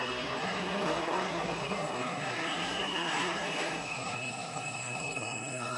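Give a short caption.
R160 subway train pulling into an underground station and slowing, with a steady rumble of wheels on rail.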